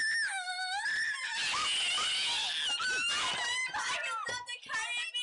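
Young girls screaming in loud, high-pitched shrieks. A held shriek opens, then harsher screaming and shorter shrieks follow.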